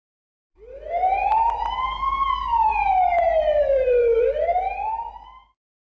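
Emergency-vehicle siren wailing: one tone rises, falls slowly, then starts rising again before fading out, with a few faint clicks in the first half.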